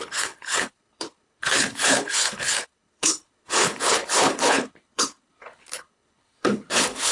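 Sheet-metal screws being backed out of a refrigerator's compressor access cover with a 5/16-inch nut driver: short rasping strokes of the screw threads turning in the metal, three or four a second, in runs with brief pauses between them.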